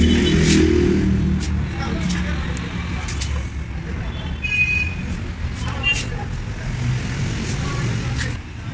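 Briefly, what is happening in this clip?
Indistinct voices over a steady low rumble of vehicle noise.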